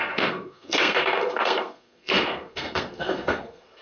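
Table football in play: sharp knocks of the ball against the plastic figures and table walls, with clacking of the rods, in three quick flurries, the loudest just after two seconds in.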